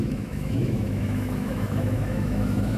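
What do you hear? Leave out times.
Low, steady hum of a car engine running at an even speed.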